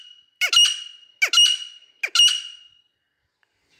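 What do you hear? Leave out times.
Female grey francolin (teetar) calling: three runs of loud, shrill whistled notes.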